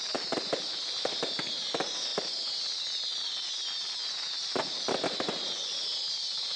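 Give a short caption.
Ground fireworks set piece going off: a dense, continuous run of overlapping falling whistles, with crackling and pops throughout.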